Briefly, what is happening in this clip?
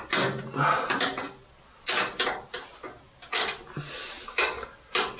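Irregular metallic clinks and knocks of a spanner and bolts against the metal cabinet stand of a Boxford lathe as the stand's bolts are fitted and tightened. About a dozen sharp strikes, some ringing briefly.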